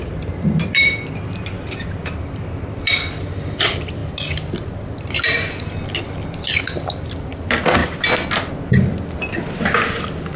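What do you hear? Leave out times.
Metal spoons clinking and scraping against ceramic soup bowls as several people eat, in many irregular, sharp taps.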